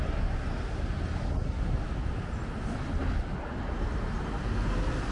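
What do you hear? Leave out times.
Road traffic on a busy city avenue: vehicles passing with a continuous rush of engines and tyres.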